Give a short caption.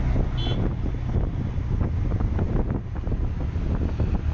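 Urban road traffic heard from a moving vehicle: a steady low engine and road rumble with wind on the microphone.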